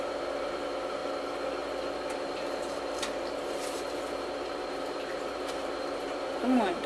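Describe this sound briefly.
A steady electrical hum of several fixed tones.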